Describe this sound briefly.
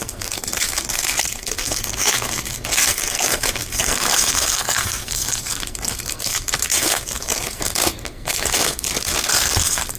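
Foil trading-card pack wrappers crinkling and tearing as packs of Panini Select basketball cards are ripped open, in uneven spurts of crackling.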